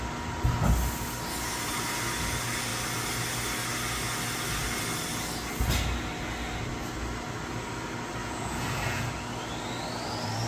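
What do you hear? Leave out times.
Syil X7 CNC mill running a tool change.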